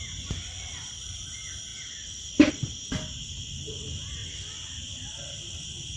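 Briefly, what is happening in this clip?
Steady high chorus of insects, a continuous shrill trilling.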